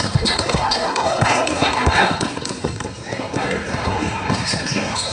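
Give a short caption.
Basketball bouncing on an indoor gym court in a large echoing hall, with players' and spectators' shouts.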